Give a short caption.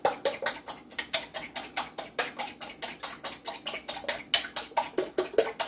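Eggs being beaten in a bowl.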